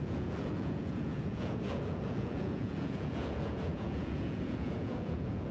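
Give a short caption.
Freight train of log-loaded wagons rolling past at close range: a loud, steady rumble with wheels clattering over the rail joints.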